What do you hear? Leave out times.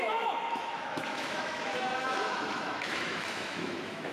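Inline hockey play on a wooden court: irregular clacks and thuds of hockey sticks and skates on the floor and knocks against the rink boards, scattered through the whole stretch.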